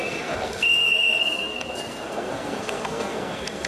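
A sambo referee's whistle gives one long, steady, shrill blast about a second in, the signal to start the bout, over the murmur of a crowded sports hall.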